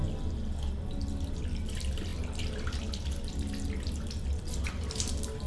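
Water running from a mixer tap into a ceramic washbasin, with irregular splashes and drips as someone washes at the basin, most of them a little before the end.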